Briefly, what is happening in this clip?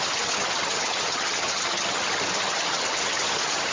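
Steady rain: a dense, even hiss with a fine patter of individual drops.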